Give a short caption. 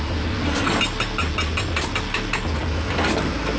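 Excavator-mounted hydraulic rock breaker hammering its chisel into stone in rapid, repeated blows over the steady hum of the excavator's diesel engine.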